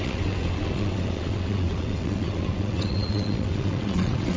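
Hands handling a nylon cast net and its clear plastic packing, with short rustles and crinkles about three seconds in and a louder burst of crinkling near the end. A steady low hum runs underneath.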